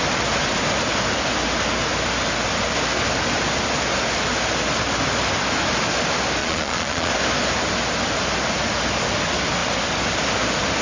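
Muddy floodwater rushing down a swollen river, a steady, unbroken rush of water.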